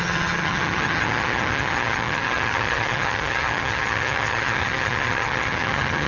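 Mountain bike's knobby rear tyre spinning on an indoor trainer roller as the rider pedals, giving a steady whirring drone with a low hum beneath it.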